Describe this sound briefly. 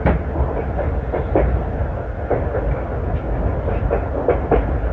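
Passenger train running along the track, heard from an open coach doorway: a steady rumble with the wheels clacking over the rail joints.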